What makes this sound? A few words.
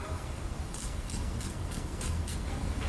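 safety razor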